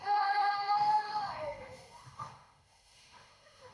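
A toddler's voice singing out one long held note for about a second and a half, dropping in pitch at the end. A few short, quieter vocal sounds follow.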